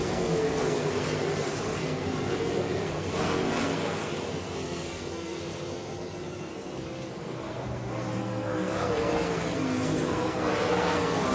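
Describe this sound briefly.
Several winged sprint cars racing on a dirt oval, their engines revving up and down through the turns. The sound swells and fades repeatedly as the cars come past and move away around the track.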